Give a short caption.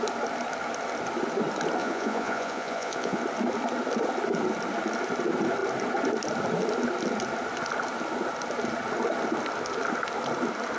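Underwater sound picked up by a camera on a coral reef: a steady wash of water with bubbling and a scatter of faint clicks.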